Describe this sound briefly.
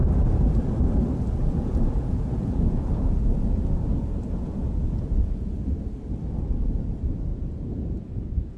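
Thunder rumbling steadily.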